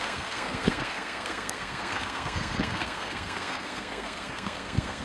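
Storm wind buffeting the microphone in irregular low gusts, over a steady rush of wind and choppy lake water.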